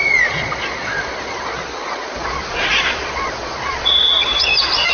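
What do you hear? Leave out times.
Outdoor animal ambience. Scattered bird chirps and short falling whistled notes come first.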